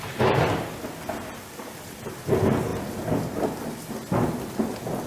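Thunderstorm: rain falling steadily with three loud rolls of thunder, about half a second, two and a half and four and a half seconds in.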